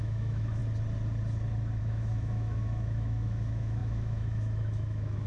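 Motorbike engine running at a steady low speed, a constant low drone.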